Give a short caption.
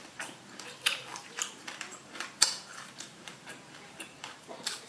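Close-miked eating of sesame seeds with passion fruit pulp: a metal spoon scraping and clinking in a glass bowl, and wet, crackly chewing of the seeds, with many sharp clicks throughout.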